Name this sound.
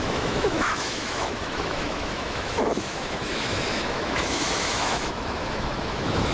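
ocean waves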